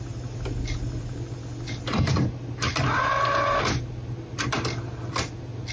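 Nakamichi CR-7A cassette deck's tape transport, faint: a clunk of the mechanism changing mode about two seconds in, then a brief whirring whine of the reels winding the tape back, with a few single clicks after. A low steady hum lies under it.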